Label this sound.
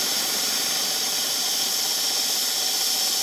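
steam safety valve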